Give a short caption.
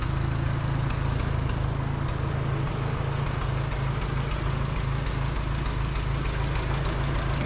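Oliver Super 44 tractor's four-cylinder flathead gasoline engine idling steadily.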